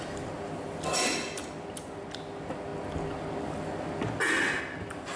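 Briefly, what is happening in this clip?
Wooden chopsticks stirring and lifting noodles in a ceramic bowl of soup: a few short clinks, scrapes and swishes.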